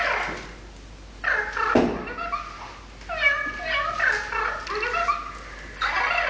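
A pet animal crying out in a run of short, bending, whining calls, in bursts of about a second with brief pauses between them.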